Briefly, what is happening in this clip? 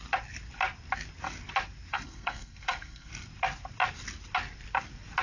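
Water buffalo cropping grass.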